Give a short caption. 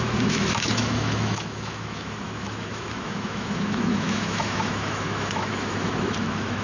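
Fresh bramble canes rustling, creaking and clicking as they are bent by hand and woven over one another into a basket rim, with a few sharper cracks. A steady low hum runs underneath.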